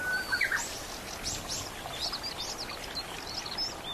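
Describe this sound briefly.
Waterfall ambience.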